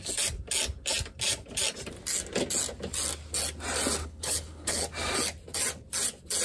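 Hand ratchet clicking in quick back-and-forth strokes, about three a second, undoing a bolt on the car's plastic undertray.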